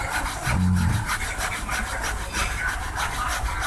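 A soft carbon motor brush being scraped and sawn through with a thin blade, in quick repeated rasping strokes. A brief low hum about a second in.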